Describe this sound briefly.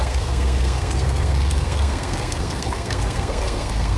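Water from a small rock waterfall splashing steadily into a garden goldfish pond, with a steady low rumble beneath it.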